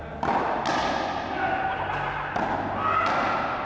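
Frontenis rally: the rubber ball cracks off rackets and slams into the concrete front wall of an indoor frontón. There are four sharp impacts, each ringing out in a long echo through the hall.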